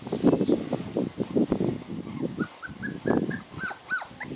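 Young Labrador/Golden Retriever puppies yipping and whimpering in a quick string of short cries.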